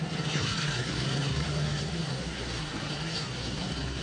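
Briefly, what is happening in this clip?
Heavy truck engine running steadily.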